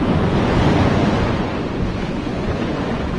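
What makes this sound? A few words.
ocean surf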